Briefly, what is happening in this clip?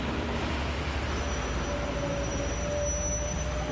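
Road traffic: heavy dump trucks and motorcycles passing close by, with a steady low engine rumble and tyre noise.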